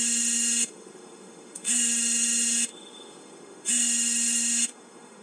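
Smartphone buzzing for an incoming call: a steady buzzing tone, about one second on and one second off, three times, then it stops.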